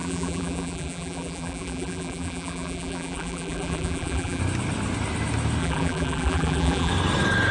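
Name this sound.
train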